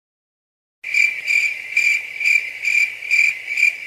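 Cricket chirping at night: a high, even trill in steady pulses about twice a second, starting about a second in after a silence.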